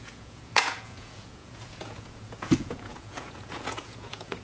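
Cardboard graphics-card box being handled on a desk: a sharp click about a second in, another near the middle, then a string of light taps and rubs as hands take hold of the box.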